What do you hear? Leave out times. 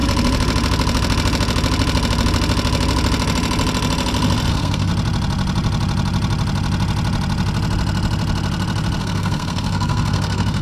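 Mercury F3.5 single-cylinder four-stroke outboard running steadily, driving an inflatable boat along under way. The motor has been running poorly after stalling, and the owner suspects a failed thermostat has made it overheat.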